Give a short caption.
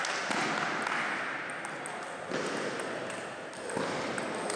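Table tennis balls clicking irregularly off tables and bats, over a steady hubbub of a large sports hall.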